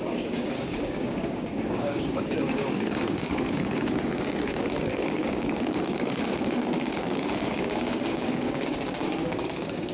People walking on the street. In front of a Christmas store, two old persons find the statuettes very expensive. A family is walking, a lot of students going back home with their suitcase.